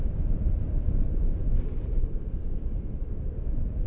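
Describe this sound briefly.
Wind buffeting the microphone of a selfie-stick action camera on a paraglider in flight: a loud, steady low rumble of airflow.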